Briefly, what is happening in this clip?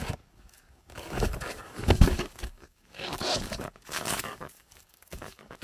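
A wooden log being loaded into a snow-packed cargo sled: crunching snow and bark scraping and rubbing in irregular bursts.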